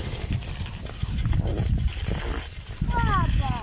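Crunching and scraping of movement over snow, footsteps and skis, under a rough low rumble of wind and handling on the phone microphone. A short falling vocal note comes about three seconds in.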